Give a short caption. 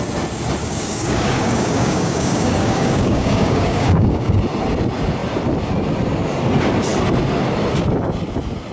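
Container freight train hauled by an EF210 electric locomotive passing through a station without stopping: wagon wheels rumbling and clattering over the rails.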